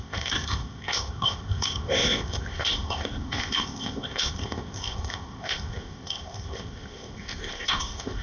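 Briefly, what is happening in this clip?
A person chewing food close to the microphone.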